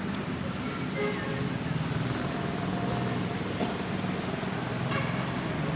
Traveling across the principal avenue of Miraflores Lima Perú